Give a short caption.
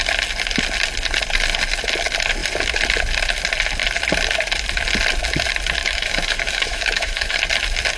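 Underwater ambience picked up by a camera held under the sea surface: a steady hiss full of a dense crackle of faint clicks, with a few sharper ticks now and then.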